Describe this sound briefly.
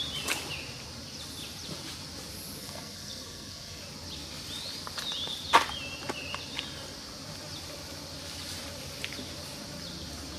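Outdoor ambience with a steady high insect hum.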